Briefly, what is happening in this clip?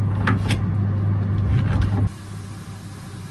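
Knife chopping enoki mushrooms on a plastic cutting board, a run of sharp knocks over a steady low hum.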